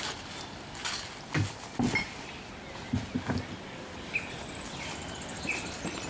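A few scattered knocks and handling clatter, the loudest about two seconds in, with a few short high chirps and a faint thin high tone in the background.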